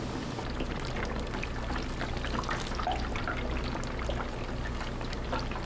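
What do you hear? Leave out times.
Kitchen sounds of pork cutlets being prepared: a steady hiss of liquid and cooking, scattered with small crackles and clicks.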